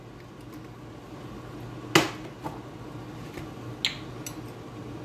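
Kitchenware being handled on a countertop: one sharp click about two seconds in and a lighter one about two seconds later, with a few faint ticks, over a low steady hum.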